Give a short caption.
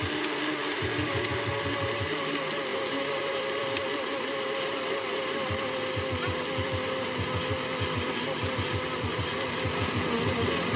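Countertop blender running steadily as it blends a fruit shake, with a wavering motor whine.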